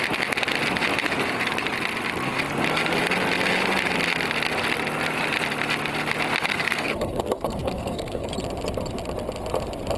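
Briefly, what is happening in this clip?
WWII-style military jeep driving, its engine rising and falling in pitch.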